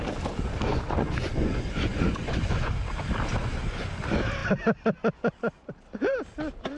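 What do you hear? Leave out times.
Wind buffeting the microphone and mountain bike tyres rumbling over a dirt trail at speed.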